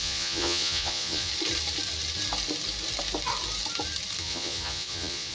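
Finely chopped onion dropped into hot refined oil in a kadhai, sizzling as soon as it hits and frying on as a steady sizzle with small crackles.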